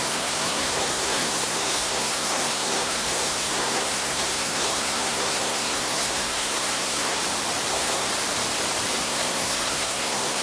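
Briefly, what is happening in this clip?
Floodwater from a brook swollen by heavy rain pouring over a weir and churning in the pool below: a loud, steady rush of water.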